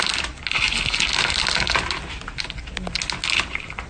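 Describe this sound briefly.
Dry cat kibble clattering and rattling in a plastic bowl as a cat paws and digs through it: a dense, uneven run of small clicks.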